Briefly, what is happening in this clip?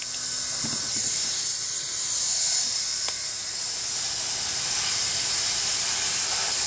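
Handheld hot-air plastic welder blowing a steady hiss of hot air as it heat-welds TPO roofing membrane to a drain's coated flange.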